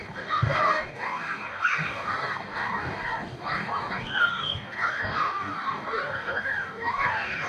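A crowd of schoolchildren shouting and chattering all at once, many high voices overlapping without a break.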